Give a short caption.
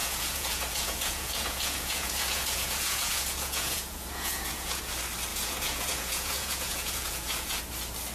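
Shaving brush working lather on a face.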